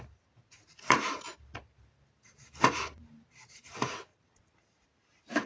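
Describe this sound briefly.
Kitchen knife cutting through tomatoes onto a plastic cutting board.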